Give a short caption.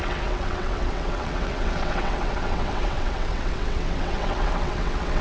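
A slow line of cars passing close by, their engines and tyres making a steady low hum that swells a little as each car goes past.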